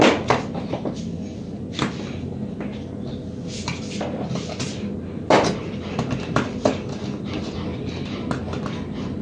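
Scattered plastic clicks and knocks of a thermal overload relay being pushed onto a motor-starter contactor and the units being handled on a table, the sharpest knock about five and a half seconds in.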